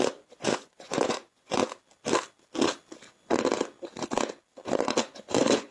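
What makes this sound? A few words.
ice chewing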